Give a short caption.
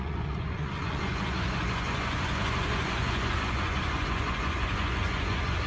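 Diesel engine of an International 4700-series tow truck running steadily while the hydraulic wheel lift raises a truck.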